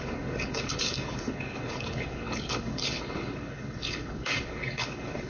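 A person slurping and chewing instant noodles, faint wet mouth sounds with a few small clicks and one sharper click about four seconds in.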